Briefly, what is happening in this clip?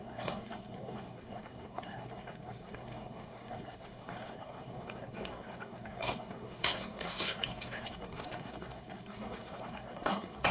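Slotted metal spatula clinking and scraping against a metal wok as pumpkin curry is stirred, with sharp knocks at irregular moments.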